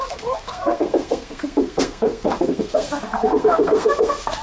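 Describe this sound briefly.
Domestic chickens clucking.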